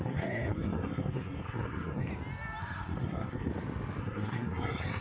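Strong wind buffeting the microphone in a steady low rumble, with people shouting and calling out in short bursts over it.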